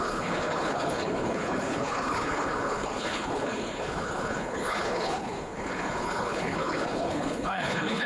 meenakshi temple - madurai, tamil nadu, india - meenakshi temple
An evening stroll through the Meenakshi Temple compound.
Recorded November 2007
27 November 2007, 16:21